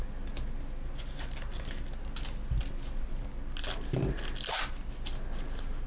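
Foil wrapper of a Bowman Chrome baseball card pack crinkling and tearing open, with scattered crackles leading up to one loudest tear a little past the middle and a few more crackles near the end.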